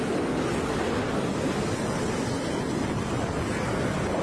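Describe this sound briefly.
Loud, steady rushing roar of jet engines at high power on an aircraft carrier's flight deck, mixed with the hiss of catapult steam and wind on the microphone.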